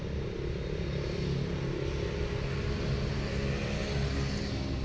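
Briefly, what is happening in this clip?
Steady low rumble of road traffic, with a few sharp clicks.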